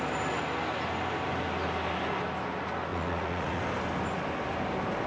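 Busy city street traffic: a steady wash of road noise with a heavy vehicle's engine running close by, its low hum swelling for a couple of seconds mid-way.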